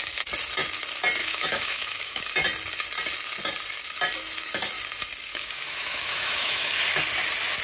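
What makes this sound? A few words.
frying onions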